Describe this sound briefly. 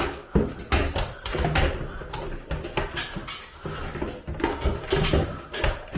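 Plastic blower assembly of a Broan-NuTone ChromaComfort bathroom exhaust fan knocking and scraping against its sheet-metal housing as it is worked into place, an irregular string of clicks and bumps.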